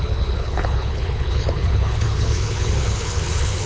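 DAF XF460's 12.9-litre PACCAR MX-13 straight-six diesel idling steadily, a low rumble heard from inside the cab. A couple of faint clicks come through about a second in and near the middle.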